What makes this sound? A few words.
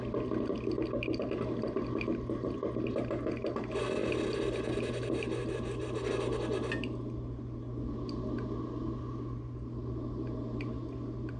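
running water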